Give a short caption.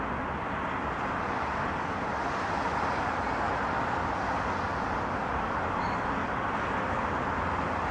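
Distant multi-lane highway and city traffic: tyre and engine noise blended into one continuous hum with no single vehicle standing out, swelling slightly now and then.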